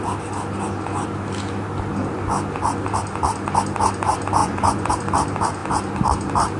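Soft graphite pencil scratching across heavy, rough-textured drawing paper in quick short strokes, about four a second, as hair is hatched in; the strokes pause for about a second roughly one and a half seconds in, then resume.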